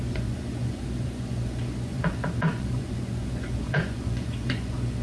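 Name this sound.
plastic cup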